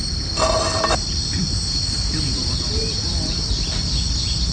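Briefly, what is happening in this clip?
Steady high-pitched drone of insects calling, with a low steady rumble underneath. A few light knocks come through.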